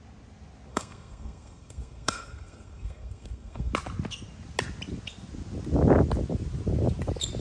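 Pickleball paddles striking the plastic ball and the ball bouncing on the court during a rally: a series of sharp pops, most about a second apart. A louder muffled rush of noise swells around five and a half seconds in, with a few short high squeaks after it.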